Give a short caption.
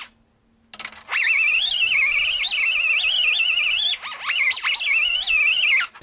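Pneumatic die grinder whining at high speed as a fine surface-conditioning disc polishes a forged steel hammer head. Its pitch wavers as the disc is pressed and moved.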